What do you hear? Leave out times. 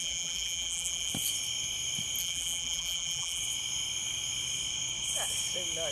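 Night chorus of insects such as crickets: two steady, shrill, unbroken trills.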